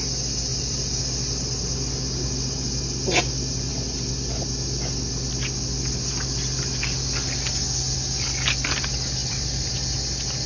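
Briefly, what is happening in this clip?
Insects chirring steadily in a high, hiss-like drone, over a low steady hum.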